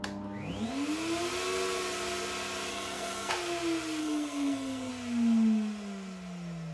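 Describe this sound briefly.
Makita RP2301FC router mounted under a router table, switched on with a click and spinning up to speed.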